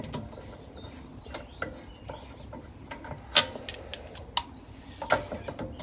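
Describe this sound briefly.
Scattered metallic clicks, clinks and rattles from hand work on a brake caliper as new brake pads are fitted.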